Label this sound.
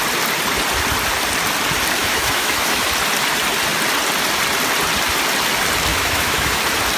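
stream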